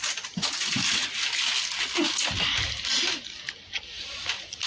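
Rustling of plastic bun wrappers and scattered small crackles and clicks, with a few brief muffled hums from people eating with their mouths full.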